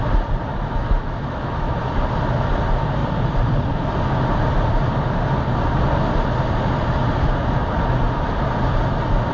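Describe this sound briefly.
Wind buffeting the microphone of a head-mounted action camera while riding an e-bike, a steady rumble with gusty flutter, under a faint steady tone.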